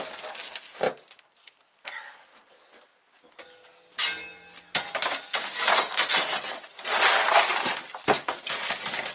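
Kitchen clatter of utensils and dishes: scattered clinks and knocks, one sharp ringing clink about four seconds in, then a long stretch of scraping and rattling.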